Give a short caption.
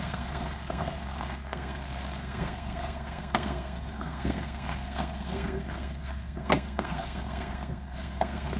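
A wooden spoon stirring pancit canton noodles in sauce in a metal pot, with scattered soft knocks and scrapes against the pot over a faint steady sizzle.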